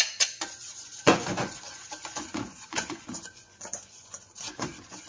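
Metal spoon clinking and scraping against a stainless steel mixing bowl while stirring beaten egg with flour and seasonings, in irregular strokes. The loudest clink comes about a second in.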